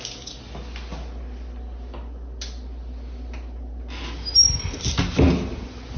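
A closet door being handled: a few light clicks and knocks, then a brief high squeak about four seconds in and a loud thud about a second later as the door is pushed to.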